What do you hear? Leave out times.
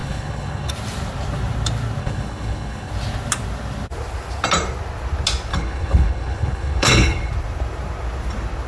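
Scattered sharp metallic clicks and clinks of an inner tie rod tool and ratchet being fitted and worked on a car's steering rack tie rod.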